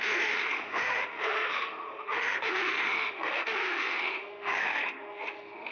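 Cavalier King Charles Spaniel puppy gnawing on a chew, a run of irregular scraping, crunching bursts broken by short pauses.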